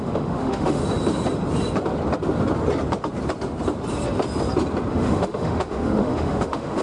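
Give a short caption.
Passenger train coaches rolling past close by, wheels clattering over rail joints and points under a steady rumble, with a few brief wheel squeals.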